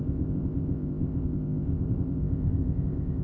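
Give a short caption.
Cabin noise inside a Boeing 737-700 on approach: the steady low rumble of its CFM56-7B engines and rushing airflow past the fuselage.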